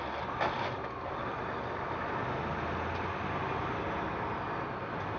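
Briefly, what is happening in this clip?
Semi truck's diesel engine running as the truck rolls slowly forward.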